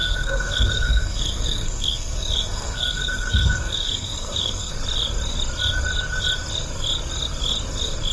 Chikuni Mission, Monze, Zambia - night sounds...
…night sounds near Chikuni Mission…
15 November 2012